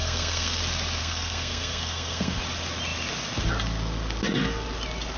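Chuck roast sizzling as it sears over hot charcoal on the grate of a Weber kettle grill, a steady hiss, with one short sharp clack just before the end.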